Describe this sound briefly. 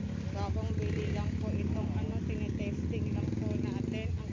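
Small wheels of a wire-basket pet trolley rolling over rough, grooved concrete: a steady low rattling rumble, with short bits of voice over it.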